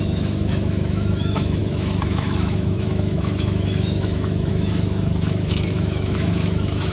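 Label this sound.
engine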